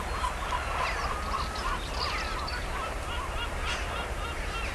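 Wild birds calling: a quick run of short, repeated chirping notes, with higher falling whistles mixed in, over a steady low rumble.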